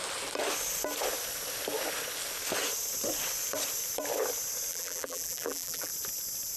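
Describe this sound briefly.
Snails in curry paste sizzling in a pan while a spatula stirs and scrapes them.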